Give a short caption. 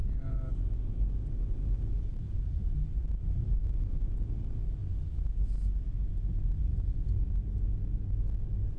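Car driving on the road, heard from inside the cabin: a loud, steady low rumble of engine and road noise.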